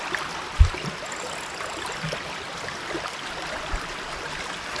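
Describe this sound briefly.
River water running over shallows, a steady rushing and rippling.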